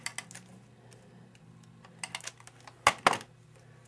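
Light clicks and taps of paper cutouts and a plastic adhesive dispenser being handled on a tabletop, with two sharper clicks about three seconds in.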